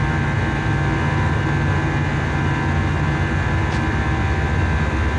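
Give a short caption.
Cabin noise of an Airbus A319 in its climb after take-off: a steady engine and airflow drone with steady whining tones over a low hum.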